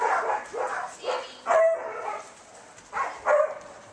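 Dogs barking and whining in several short calls, close by.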